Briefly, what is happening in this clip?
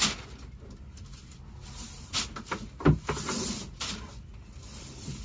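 Airless paint spray gun hissing in repeated short bursts as the trigger is pulled and released, spraying primer onto cabinets, with a few low knocks between bursts.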